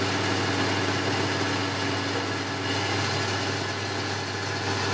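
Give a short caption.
Boxford lathe running steadily while a carbide-insert tool takes a turning cut along a mild steel bar.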